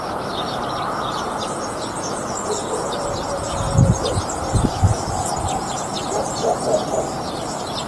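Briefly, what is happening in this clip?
Small birds chirping and twittering continuously over steady outdoor background noise.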